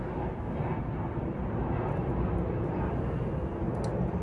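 Steady low rumble of background noise, with a faint click or two about four seconds in.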